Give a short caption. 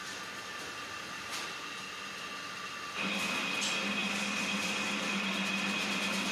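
Steady machinery hum with a high whine.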